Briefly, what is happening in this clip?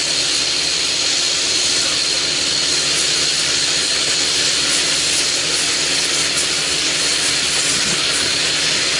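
Steady high hiss over a faint, even low hum from a tractor working far off across the field.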